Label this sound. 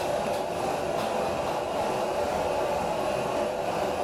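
kitchen machinery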